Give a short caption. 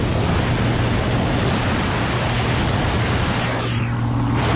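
SMC Barossa 250 quad's 250 cc twin-cylinder engine running steadily at cruising speed, with wind rushing over the microphone.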